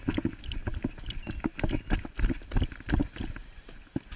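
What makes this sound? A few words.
footsteps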